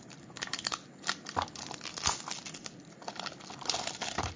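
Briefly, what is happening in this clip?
Clear plastic film wrapper being picked at, torn and peeled off a small cardboard toy box: irregular crinkling and crackling with occasional sharper snaps.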